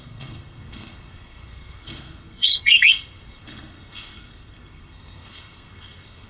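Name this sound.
bulbul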